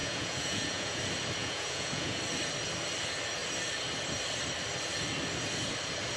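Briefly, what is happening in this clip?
Steady, unchanging rushing noise with faint high whining tones on top, like a running fan or distant machinery.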